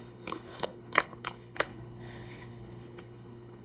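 White slime being pressed and stretched by fingers, giving a handful of short clicks and pops in the first two seconds or so, over a faint steady hum.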